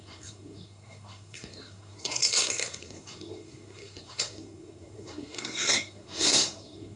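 A person biting into and chewing crisp snack food (panipuri and chatpate): a loud crunch about two and a half seconds in, a sharp click a little later, and two more crunches near the end, with quiet chewing between.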